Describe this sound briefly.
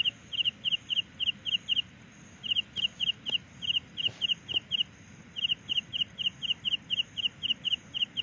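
Carolina ground cricket singing.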